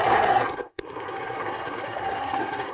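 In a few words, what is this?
overlocker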